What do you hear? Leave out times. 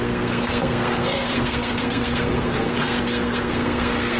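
Cloth rag rubbing and scrubbing across a freshly stained wooden cabinet door in runs of quick strokes, wiping off excess stain that has puddled in the panel's corners. A faint steady hum runs underneath.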